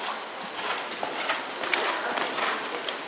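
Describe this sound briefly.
A horse trotting, its hoofbeats landing on the sand footing of an indoor riding arena as a run of soft, repeated impacts.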